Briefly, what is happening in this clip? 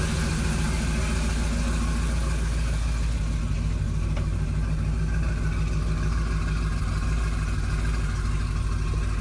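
GM LS-series V8, freshly fitted with a DoD (Displacement on Demand) delete kit, running steadily at idle.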